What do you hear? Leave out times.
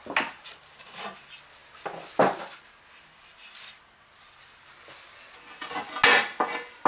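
Steel parts of an old Kity 642 sharpener being handled on a wooden workbench: irregular metal clanks and knocks as a bracket is lifted off the base plate and set down.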